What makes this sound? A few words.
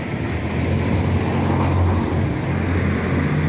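ambient rumble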